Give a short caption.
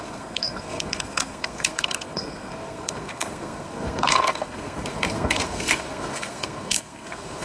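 Irregular metallic clicks and clacks as the magazine-feed parts of a Stoner 86 (ARES LMG-1) light machine gun are handled and latched into its receiver.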